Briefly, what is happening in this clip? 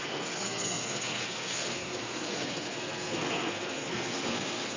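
Steady, fairly loud machinery noise from a running automatic plywood veneer composer (jointing) machine and its conveyors, an even mechanical din without distinct knocks.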